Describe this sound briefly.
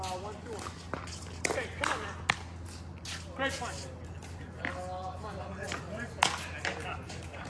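Pickleball being played: sharp, short pops of paddles hitting the plastic ball and the ball bouncing on the hard court, coming irregularly throughout.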